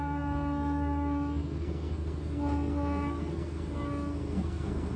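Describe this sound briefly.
Darjeeling Himalayan Railway toy-train locomotive whistle: a long blast, three short toots.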